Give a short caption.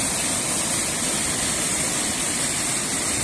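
Small rocky waterfall, water rushing and splashing over boulders into a pool, close by: a loud, steady rush.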